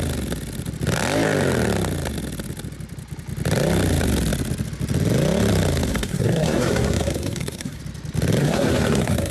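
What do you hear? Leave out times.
Honda Rebel CMX1100's 1084 cc parallel-twin running through a Coffman Thunder aftermarket exhaust.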